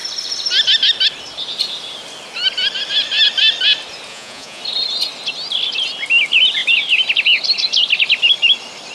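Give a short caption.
Songbirds singing, repeating short high chirping phrases, over a faint steady hiss and a thin steady high whine.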